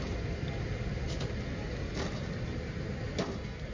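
Busy street-food grill stall: a steady low rumble of street and kitchen noise, with several sharp clacks about a second apart.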